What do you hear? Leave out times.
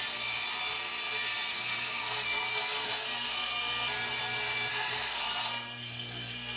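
A few small knocks.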